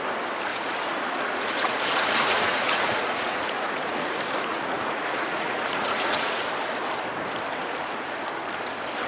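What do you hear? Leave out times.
Small waves washing against the shore.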